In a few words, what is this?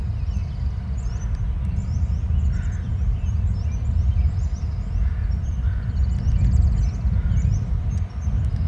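bird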